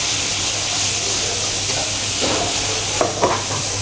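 Veal, onions and peppers sizzling in a hot frying pan as they are tossed and stirred with a wooden spatula. A few clatters of the spatula on the pan come about three seconds in.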